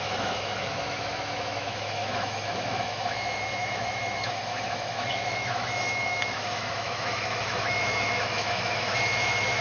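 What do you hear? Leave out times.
Aurora I3 3D printer running a print: its fans give a steady hum, and its stepper motors whine in short on-and-off high tones as the print head moves.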